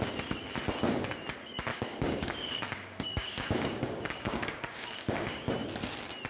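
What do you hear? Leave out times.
Aerial fireworks going off in rapid succession: a dense, continuous run of overlapping bangs and crackling pops.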